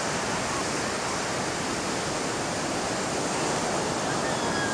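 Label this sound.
surf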